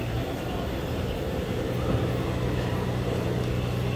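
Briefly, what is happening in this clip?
A vehicle engine running steadily at a low idle.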